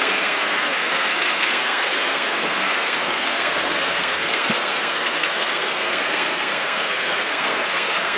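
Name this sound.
stream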